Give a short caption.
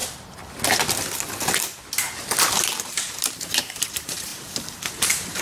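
Dry leaf litter and twigs crunching and snapping under footsteps and a long dead tree trunk being dragged across the forest floor, with irregular crackles and scrapes.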